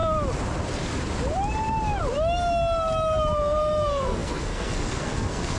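Rushing whitewater and wind buffeting the microphone on a raft running river rapids, with rafters letting out long wordless yells: three in a row, the last held about two seconds before it falls away.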